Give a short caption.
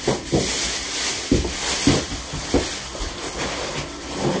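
Cardboard box and its packing being handled as a TV is worked loose inside it: irregular rustling, scraping and soft knocks.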